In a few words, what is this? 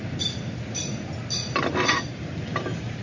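metal clinks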